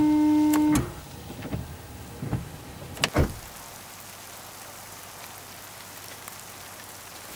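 Windshield washer pump whining steadily as it sprays fluid onto the windshield, cutting off about half a second in. A few knocks from the newly fitted wiper blades follow. From about halfway through comes a soft, steady patter of rain on a surface.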